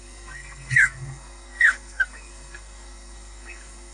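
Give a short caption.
Ospreys calling at the nest while the chicks are fed.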